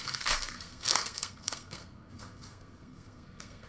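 Foil trading-card pack wrapper crinkling as it is handled and torn open. The crisp crackles come mostly in the first two seconds and grow fainter after that.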